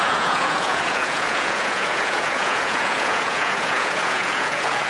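Live theatre audience applauding steadily: a round of applause for a punchline in a stage comedy sketch.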